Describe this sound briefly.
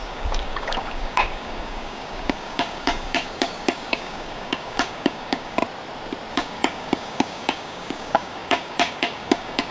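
Flat wooden paddle slapping the wall of an unfired clay pot against a stone held inside it, paddle-and-anvil shaping.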